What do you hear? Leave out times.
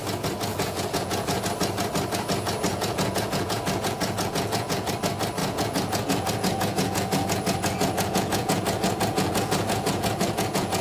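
CNY portable computerized embroidery machine stitching a design, its needle working in a steady, rapid run of mechanical clicks. It is a test run after the machine has been serviced and its settings redone.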